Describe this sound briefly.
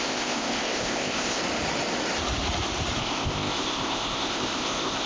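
Shallow rocky river flowing steadily, a constant rush of water over stones.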